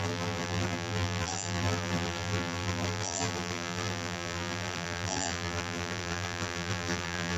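Computer mouse button clicked three times, each click a quick pair of sharp ticks, over a faint steady electrical hum.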